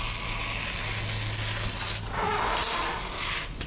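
Rotary cutter blade rolling through rayon fabric on a cutting mat: a faint gritty scraping that swells for about a second past the middle.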